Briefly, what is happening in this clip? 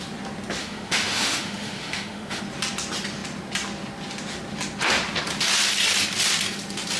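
Brown paper grocery bags rustling and crinkling loudly and irregularly as groceries are pulled out of them.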